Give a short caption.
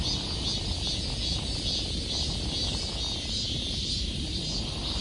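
A steady chorus of insects chirping in an even, high-pitched pulsing rhythm, over a low, steady background noise.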